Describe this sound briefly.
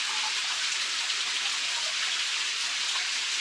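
Steady hiss of water, continuous and unchanging, with faint scattered small ticks.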